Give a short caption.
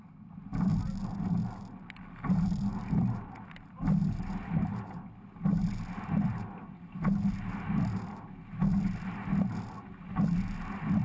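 Quadruple sculling boat rowed hard, heard from the bow.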